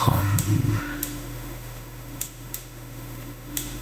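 Scattered computer mouse clicks over a steady low electrical hum, with a brief low sound, the loudest thing here, in the first second.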